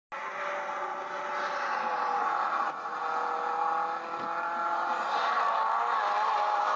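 Racing car engines running hard, several engine notes held with slow shifts in pitch and one dropping away, growing louder toward the end. The sound starts after a brief silence.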